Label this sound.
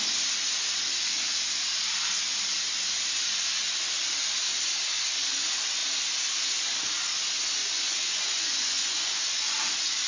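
pressure sprayer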